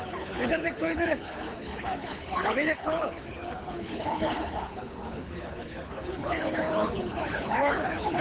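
Several people talking over one another: lively, overlapping group chatter with no single clear voice.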